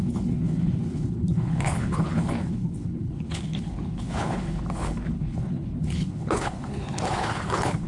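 Hands scooping and pressing a vermicompost-and-soil mix into a small plastic pot: soft scrapes and rustles, with one sharp click about six and a half seconds in. A steady low hum runs underneath.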